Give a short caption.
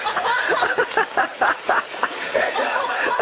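Splashing water.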